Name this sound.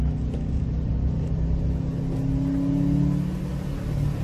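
car engine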